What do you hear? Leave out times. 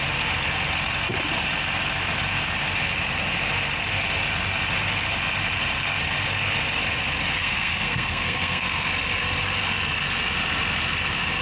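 A steady machine hum, like a motor or engine running, unchanging throughout.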